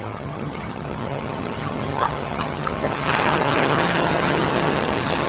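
Surf washing on the shore as a steady rush that swells to its loudest a little past the middle, with one short yip from a small dog about two seconds in.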